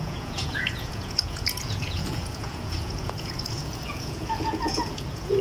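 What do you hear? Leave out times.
Muscovy ducklings and chickens drinking and dabbling at a water trough: scattered drips and small splashes, with a few short bird calls now and then.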